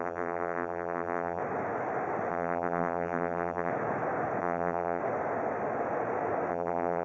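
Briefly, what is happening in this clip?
A train running.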